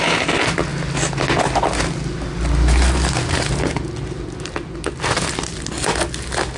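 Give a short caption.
A parcel being unboxed by hand: packaging crinkling and tearing, with many small clicks and knocks from handling.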